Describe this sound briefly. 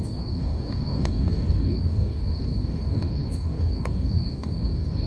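Wood fire crackling in a small metal fire-pit bowl.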